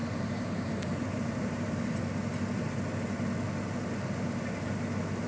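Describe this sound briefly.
Komatsu hydraulic excavator's diesel engine running steadily with an even, low drone.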